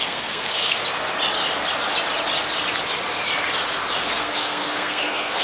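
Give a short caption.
Many birds chirping with short, high calls.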